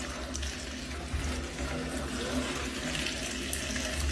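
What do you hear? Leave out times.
Hot water pouring steadily from a stainless-steel kettle into a toilet bowl, splashing onto dry elbow macaroni.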